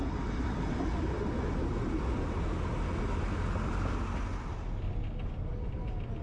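Steady running rumble of the Darjeeling Himalayan Railway's narrow-gauge train rolling along the roadside, mixed with passing road traffic. The high hiss eases about five seconds in.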